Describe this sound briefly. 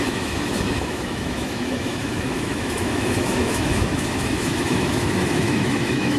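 SNCF Corail passenger coaches rolling past at speed: wheels clattering over the rail joints over a steady rumble, with a faint high ringing.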